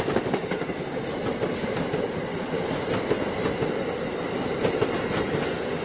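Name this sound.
passenger train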